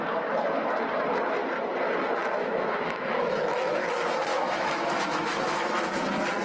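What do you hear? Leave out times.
Jet noise from a Eurofighter Typhoon's two Eurojet EJ200 turbofans during a flying display, a dense, steady rush.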